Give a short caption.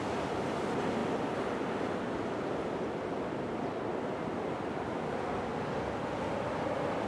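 Ocean surf breaking on a beach.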